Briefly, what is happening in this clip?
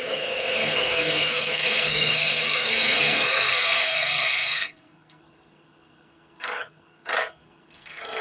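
Turning gouge cutting a spinning blank of solid timber on a wood lathe.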